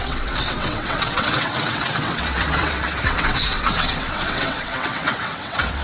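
Small fairground kiddie train running around its circular track, with a steady mechanical drone and many clicks and rattles from the cars and wheels on the rails.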